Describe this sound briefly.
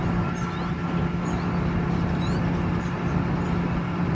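Steady low mechanical hum of distant heavy industrial machinery, even throughout.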